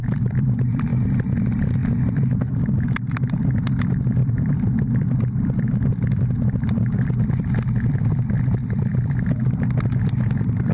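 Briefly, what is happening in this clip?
Steady low rumble of a moving vehicle, engine and road noise running evenly.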